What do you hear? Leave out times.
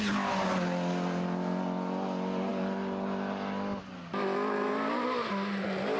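Ford Escort Mk1 rally cars' four-cylinder engines running at high revs on full throttle, in several cut-together passes.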